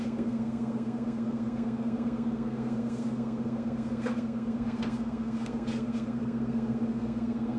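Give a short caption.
Steady low electric hum, like an appliance or fan motor running, with a few faint light clicks on top.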